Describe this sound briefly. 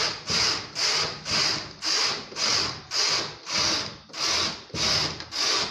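Domestic flatbed knitting machine carriage pushed rapidly back and forth across the needle bed, knitting one row per pass.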